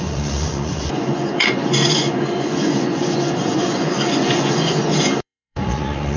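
Cloth rubbed along a wooden tool handle, a faint, even rubbing, with one sharp click about one and a half seconds in. The sound cuts out completely for a moment just before six seconds.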